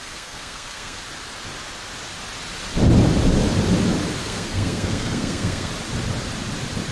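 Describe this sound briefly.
Thunderstorm with steady rain.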